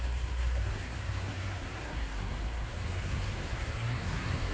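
Steady low mechanical hum over an even hiss of background noise, with no distinct clicks or events.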